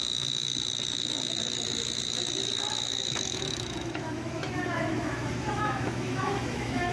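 Refrigeration vacuum pump running with a steady high whine and a low hum, then switched off about three seconds in. The whine cuts off once the manifold valve has been closed at the end of the evacuation.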